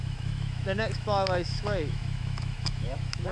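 Motorcycle engine idling steadily close by, a low even rumble, with a couple of light clicks near the end.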